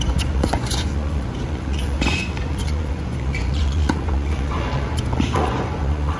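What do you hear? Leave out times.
Tennis rally on a hard court.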